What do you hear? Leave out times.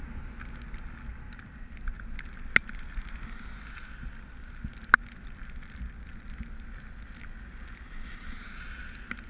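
Cargo bike rolling along a wet road in the rain: a steady hiss of tyres on wet tarmac.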